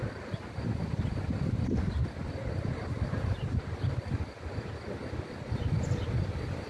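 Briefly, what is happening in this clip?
Wind buffeting the microphone in a low, uneven rumble.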